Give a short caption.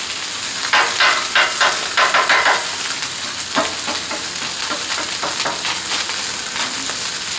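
Fried rice and scrambled egg sizzling on a hot Blackstone flat-top griddle while a metal spatula scrapes and taps against the steel plate, turning the rice.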